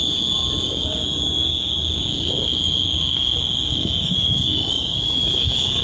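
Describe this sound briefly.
Cricket singing: one continuous, high-pitched trill held at a steady pitch without a break.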